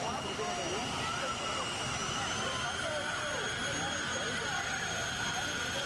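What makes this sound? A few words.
jet engine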